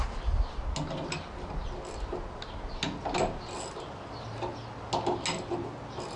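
Ratchet wrench clicking in short, irregular strokes as it tightens the nut on a leaf spring shackle bolt, with scattered metal clicks and taps. The sound cuts off abruptly near the end.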